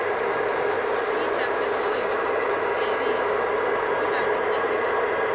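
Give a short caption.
O-scale model of a Romanian Electroputere A-558 diesel locomotive running: a steady drone holding the same level throughout, with voices murmuring underneath.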